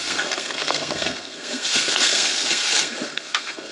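Rustling and rummaging through cloths and bags in a wicker basket, with small knocks and one sharp click about three and a half seconds in.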